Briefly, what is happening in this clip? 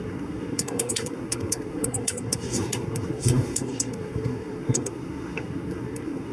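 Someone typing on a computer keyboard: faint, irregular key clicks, with a few duller, heavier knocks among them.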